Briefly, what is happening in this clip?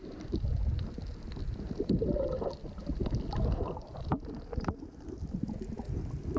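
Muffled, low sloshing and rumbling of seawater moving around a GoPro camera held underwater, rising and falling irregularly.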